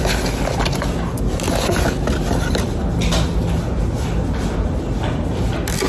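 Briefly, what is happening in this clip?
Cardboard gift boxes being handled on a table: lids lifted off and set down, with scattered light knocks, taps and scrapes.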